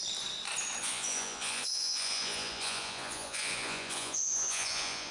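Table tennis rally: the ball clicking off the rackets and the table in quick succession, each hit with a bright ring. Near the end the point is won and the crowd in the hall bursts into cheering and applause.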